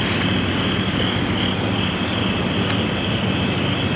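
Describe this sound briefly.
Crickets chirping: short high chirps repeating irregularly over a faint steady hum.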